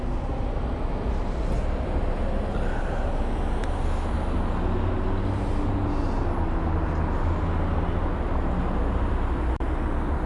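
Busy city road traffic at an intersection: a steady rumble and hiss of cars passing.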